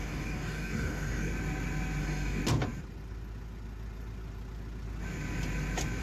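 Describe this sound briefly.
Diesel truck engines running steadily while a tow truck's winch drags a stuck Isuzu box truck out of the mud over gravel, with scattered clicks and crunches.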